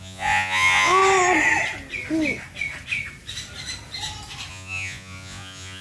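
A domestic chicken gives one loud drawn-out call about half a second in, lasting about a second and a half with a rustle under it, followed by a few short falling notes. Small birds chirp faintly throughout.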